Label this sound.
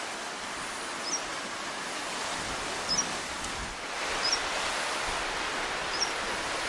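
surf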